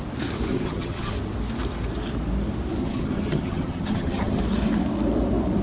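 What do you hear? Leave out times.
Steady high-pitched insect chorus, with faint rustling and a few soft clicks as gloved hands crumble eggshells and work scraps into soil in a box.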